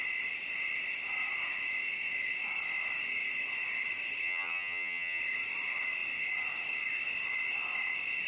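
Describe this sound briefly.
Evening insect chorus.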